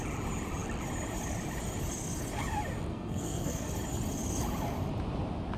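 Spinning fishing reel being wound in by hand, over a steady rush of surf and wind on the rod-mounted microphone.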